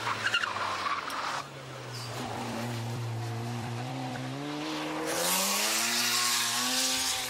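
Mk2 Ford Escort being driven hard on a tight course: the engine holds a steady note, then rises as the car accelerates about five seconds in. Tyres squeal briefly near the start as it corners.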